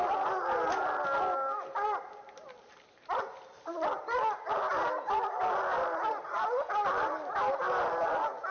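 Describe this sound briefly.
A pack of bear hounds baying and howling over one another without pause at a black bear treed above them.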